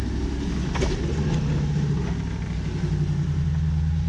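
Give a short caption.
Jeep Wrangler LJ's engine running at low revs as it crawls over rocks, its pitch rising and falling with the throttle, with a few sharp knocks along the way.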